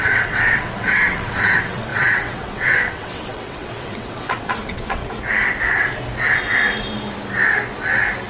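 Crows cawing: short calls about two a second in three bouts, with a few sharp clicks about halfway through.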